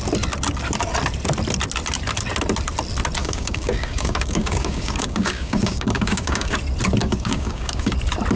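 Spinning reel being wound while a small tailor is brought in to a fishing kayak: rapid, irregular clicks and knocks over a low steady rumble.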